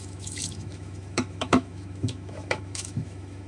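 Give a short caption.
Scissors snip open a water-filled rubber stress ball, and the water spills and drips into a glass bowl.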